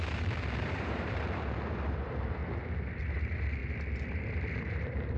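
Film soundtrack explosion: a sudden blast, then a steady low rumble and hiss of fire that carries on without a break.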